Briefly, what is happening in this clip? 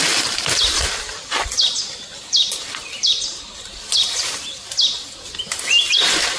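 Birds chirping over faint outdoor noise.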